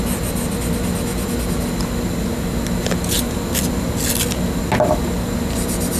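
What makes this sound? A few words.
pencil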